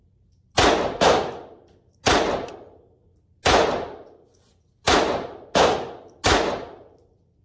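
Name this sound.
pistol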